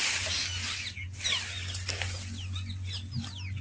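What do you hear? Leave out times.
Birds chirping with many short calls, over the rustle of freshly cut green fodder being handled and gathered into a pile, and a low steady hum.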